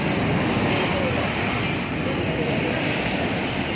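Storm wind and heavy rain: a steady rush of noise, with gusts buffeting the phone's microphone.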